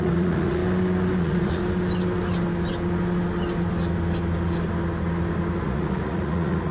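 Heavy diesel engine running steadily at one even speed, a low constant drone. Several short high chirps sound over it between about one and a half and four and a half seconds in.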